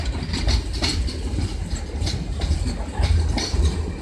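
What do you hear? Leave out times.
Wagons of a loaded freight train rolling past close by: a continuous low rumble with many irregular clacks and knocks of steel wheels over the rail joints.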